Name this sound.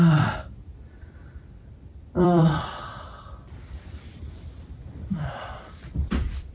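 sigh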